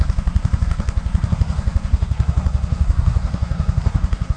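Yanmar walking tractor's single-cylinder diesel engine running steadily with a fast, even chug, driving a long-tail pipe pump that lifts water out of a canal.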